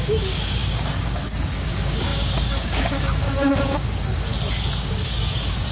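A steady, high-pitched chorus of forest insects, with a brief pitched animal call just before three and a half seconds in.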